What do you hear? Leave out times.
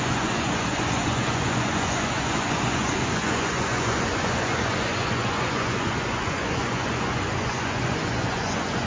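Muddy floodwater rushing through a washed-out road bed.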